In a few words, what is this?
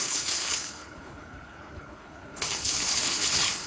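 welder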